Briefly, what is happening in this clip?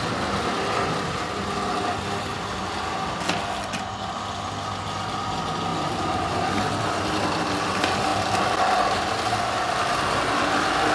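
Lionel O-gauge model trains running on three-rail tinplate track: a steady rumble of metal wheels with a held motor whine and a few light clicks.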